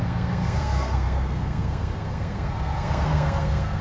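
Low, steady rumble of road traffic and engine noise heard from inside a car's cabin.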